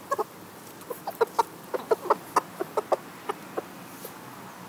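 Chickens clucking: a quick, uneven run of about fifteen short clucks over nearly four seconds.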